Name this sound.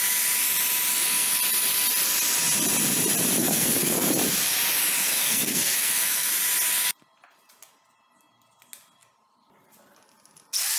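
power tools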